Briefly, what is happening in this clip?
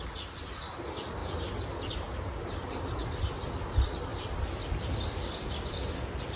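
Small birds chirping again and again over steady outdoor background noise.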